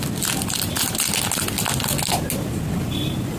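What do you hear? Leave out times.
Plastic candy wrappers crinkling as a gloved hand stirs through a pile of individually wrapped sweets.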